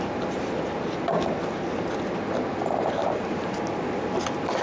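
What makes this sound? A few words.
ratchet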